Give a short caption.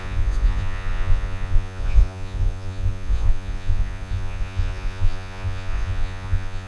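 Shoreline ambience: irregular low rumbling of wind on the microphone over soft water noise at the water's edge.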